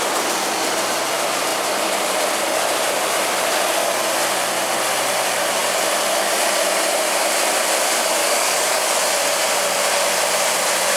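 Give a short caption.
Rostselmash Vector 420 combine harvester running at work, a steady loud whirr of its threshing machinery with a dense hiss from the straw blown out the back.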